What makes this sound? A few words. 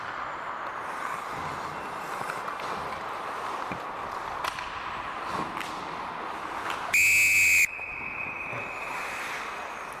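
whistle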